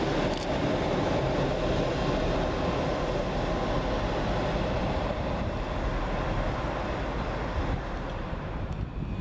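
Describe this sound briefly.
East Midlands Railway Class 158 and Class 153 diesel multiple units running past at close range: diesel engines and wheels on the rails in a steady loud rumble, with a couple of sharp clicks from the wheels.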